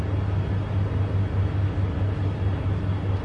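Room tone: a steady low hum with a faint hiss.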